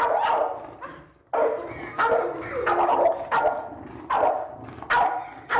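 A dog barking aggressively in quick succession, about ten sharp barks with a brief pause around one and a half seconds in. The dog is lunging at the person at its kennel gate, hostile and trying to bite.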